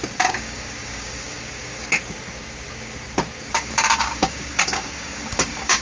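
Scattered light clicks and taps of small plastic Play-Doh tubs and lids being handled on a table, coming irregularly with quick clusters about four and six seconds in.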